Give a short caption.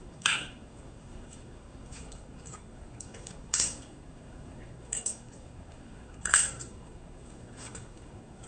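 Close-miked eating sounds from a person eating with his fingers: irregular wet mouth clicks and smacks from chewing and finger licking, a few of them louder than the rest.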